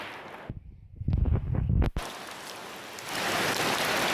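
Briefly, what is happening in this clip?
Heavy rain falling on a flooded street.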